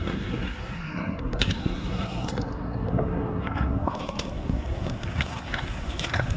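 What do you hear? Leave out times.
Hands and a body sloshing and splashing in shallow muddy water, with many small scattered splashes and knocks.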